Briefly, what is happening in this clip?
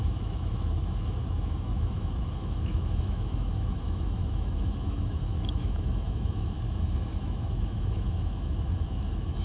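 Street traffic noise: a steady low rumble of passing cars.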